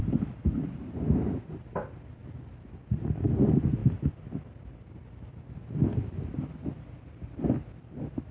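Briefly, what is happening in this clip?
Scattered sharp knocks and clatter of kitchen utensils and containers handled on a counter, with stretches of quiet muttering.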